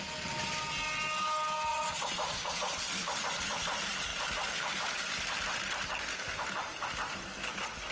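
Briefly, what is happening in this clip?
Battery-powered Plarail toy trains running on plastic track, their small motors and gears whirring.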